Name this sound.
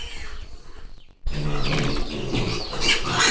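pig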